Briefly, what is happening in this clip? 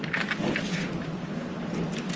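Scissors cutting a paper sewing pattern: an irregular run of short snips and crackles of paper.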